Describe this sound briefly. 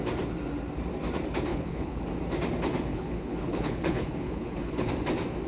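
Odakyu 4000-series electric train running at speed, heard from inside the car: a steady rumble with wheels clicking over rail joints and a thin steady whine.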